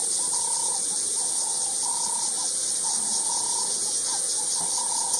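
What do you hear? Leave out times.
Steady, high-pitched chirring of insects in dry bush.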